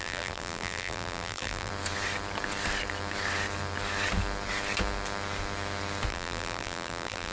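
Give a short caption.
A rubber-bristled grooming brush stroked repeatedly through a cat's thick coat, giving faint soft rustles. A few sharp clicks stand out.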